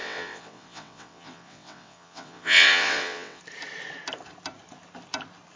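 Light, scattered clicks and taps of a plastic bleed-kit line being worked into a brake master cylinder's outlet port, with a short hissing rush about three seconds in.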